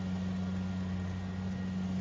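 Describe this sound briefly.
Kubota DC-70 Plus combine harvester running steadily as it crawls through deep mud on its tracks and cuts rice, with a deep, steady engine hum.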